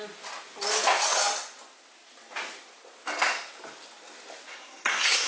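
Kitchenware being handled on a worktop: dishes and cutlery clattering and scraping in four or five short bursts.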